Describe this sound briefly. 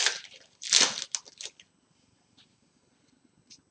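Crinkling and rustling as a hockey card pack and its cards are handled.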